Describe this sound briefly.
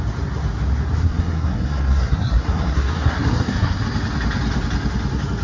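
A steady low mechanical rumble, like an engine running, throughout.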